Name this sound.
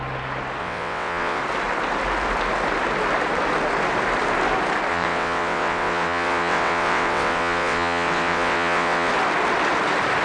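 applause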